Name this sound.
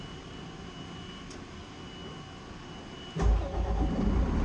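fire engine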